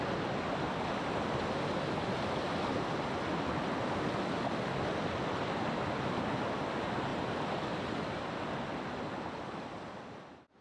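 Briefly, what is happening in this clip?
Steady rush of flowing stream water.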